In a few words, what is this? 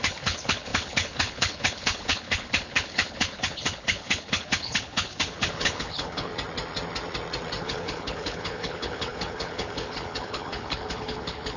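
noodle machine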